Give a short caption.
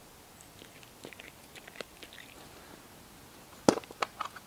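Dog chewing and crunching on something picked up from the forest floor: irregular small crunches and clicks.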